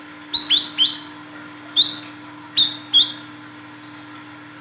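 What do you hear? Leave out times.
Female brown-throated sunbird (kolibri kelapa, wiceh) calling.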